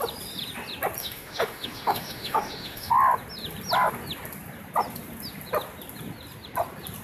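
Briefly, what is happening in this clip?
A clutch of baby chicks peeping almost without pause, in quick, high, falling chirps, while their mother hen clucks softly and steadily beneath them.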